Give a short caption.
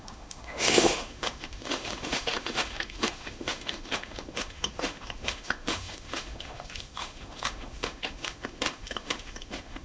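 Close-miked chewing and crunching of a mouthful of bibimbap mixed with fresh spring cabbage (bomdong) and julienned raw radish salad, a dense run of small wet crunches.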